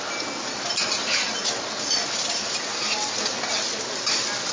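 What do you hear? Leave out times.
Pork slices sizzling on a wire grill rack over a charcoal clay stove, a steady hiss, with metal tongs clicking sharply against the grate several times as the pieces are turned.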